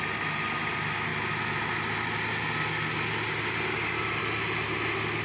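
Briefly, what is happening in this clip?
Tractor diesel engines running steadily under load as two tractors hitched together slowly tow a loaded trolley. The note holds, creeping slightly higher.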